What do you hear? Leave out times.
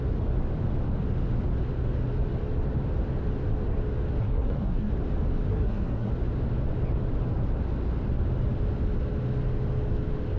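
Rotax 914 Turbo four-cylinder engine and propeller of a Zenith 701 STOL light aircraft running at low power, mixed with rushing air, through the approach and landing roll.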